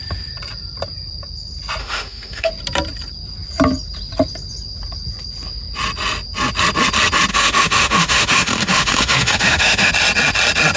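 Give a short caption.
Hand saw cutting through green bamboo poles resting on a log, in rapid back-and-forth strokes.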